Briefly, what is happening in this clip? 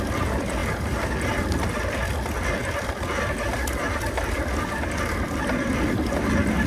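Steady rolling noise of a bicycle being ridden on asphalt, with a few sharp clicks from the bike.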